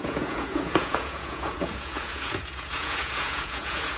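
Tissue paper and plastic packing crinkling and rustling as a wrapped item is pulled out of a cardboard box, with a few light knocks.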